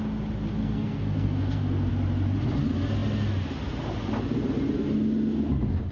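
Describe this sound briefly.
V8-swapped Mazda B2200 pickup's engine running as the truck drives slowly at low revs, its note fairly steady.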